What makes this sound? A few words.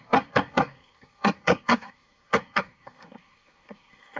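wood chopping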